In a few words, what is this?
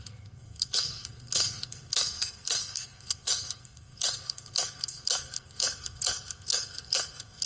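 BB pistol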